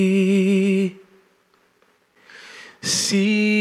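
A man's solo voice singing a hymn unaccompanied. A held note with vibrato ends about a second in, followed by a short pause and an audible breath. Then a sharp 's' opens the next line, which begins on another long held note.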